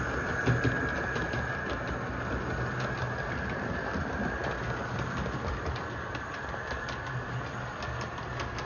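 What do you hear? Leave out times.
Model train running on the layout: a steady motor-and-wheel running sound with irregular sharp clicks of wheels over the rail joints, slowly fading as the train moves away.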